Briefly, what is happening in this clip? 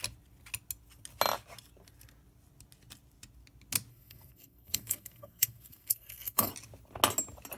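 Steel lever-lock parts of an antique Folger Adams detention lock clicking and clinking against each other and the lock case as they are handled. Scattered sharp ticks.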